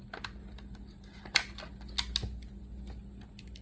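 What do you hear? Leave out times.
Clicks and crackles of a clear plastic packaging tray being handled while a die-cast model car is pulled out of it.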